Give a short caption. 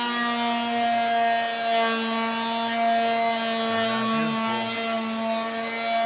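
Electric orbital palm sander running steadily, its pad sanding the old finish off a wooden door, a steady hum over the scrub of sandpaper on wood.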